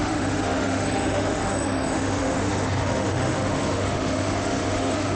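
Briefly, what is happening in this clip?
Assembly-line machinery running with a steady hum and hiss and a faint high whine, broken by several sharp clicks and clunks.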